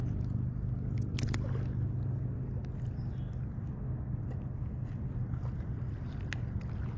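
A boat motor running steadily with a low, even hum, with a few sharp clicks about a second in and again near the end.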